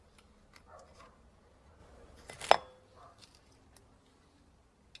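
A few light metallic clicks and knocks, then one sharp clank with a brief metallic ring about two and a half seconds in, as a new brake disc is fitted onto the front wheel hub.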